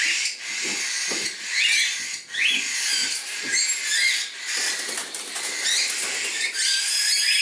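Young hand-reared cockatiels calling: a continuous chorus of high, raspy squawks and chirps from several birds at once, overlapping.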